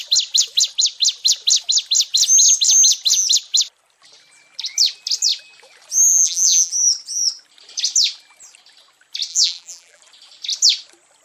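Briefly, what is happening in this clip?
Female bar-winged prinia (ciblek) calling to males.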